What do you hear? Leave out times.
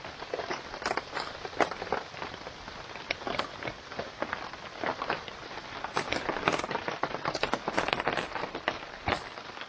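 Steady rain falling on tarps overhead, with many separate drops striking sharply over a constant hiss.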